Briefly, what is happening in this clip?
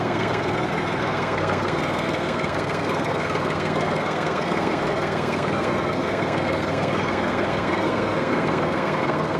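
A tractor engine idling steadily.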